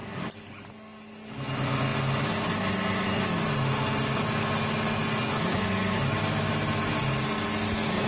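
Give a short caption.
Newing-Hall rotary engraving machine cutting a brass plate: the spindle and cutter run with a steady machine noise, and low tones under it shift up and down in pitch.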